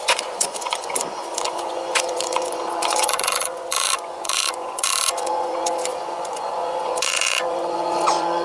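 Hand tools working at a stripped VW air-cooled engine crankcase: a few light clicks, then five short scraping bursts of metal on metal, four close together about two and a half to four and a half seconds in and one more near the end.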